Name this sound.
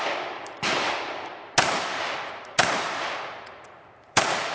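handgun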